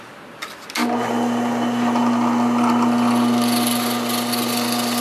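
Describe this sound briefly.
Bench power tools working small birch-plywood parts in turn.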